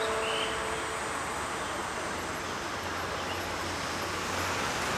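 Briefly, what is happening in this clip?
Steady hiss of railway station ambience.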